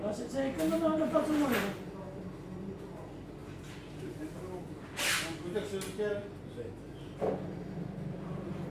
R. da Sé, Angra do Heroísmo, Portugal - Talho Mercado duque de Bragança
People shopping at a butcher shop in the Duke of Braganza market. Recorded with Zoom Hn4 Pro.